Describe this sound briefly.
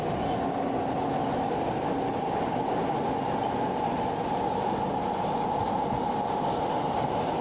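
Metro train carriage heard from inside while running: a steady, loud rumble of wheels and running gear with a faint hum over it.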